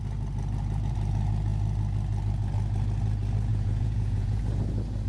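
The 1955 Chevrolet Bel Air's 327 V8, fitted with chrome headers, idling steadily. It grows a little louder about half a second in and then holds even.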